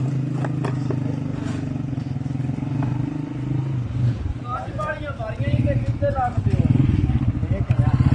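Motorcycle engine drawing closer and getting louder over the last few seconds as it passes close by, after a steady engine hum in the first half. A few sharp clicks early on, with a voice about five seconds in.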